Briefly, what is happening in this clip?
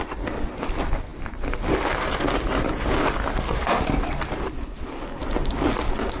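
Frozen shaved ice crunching as it is bitten and chewed.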